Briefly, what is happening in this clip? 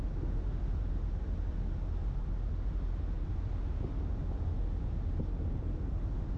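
A car driving at a steady speed: a constant rush of wind on the microphone and road noise, over a heavy low rumble.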